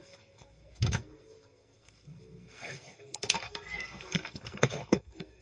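Scattered clicks and knocks of handling as things are bumped and shifted, the loudest about half a second in and a cluster near the end, with a brief faint high squeak about three and a half seconds in.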